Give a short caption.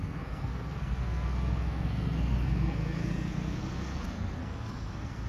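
A motor vehicle passing on the road.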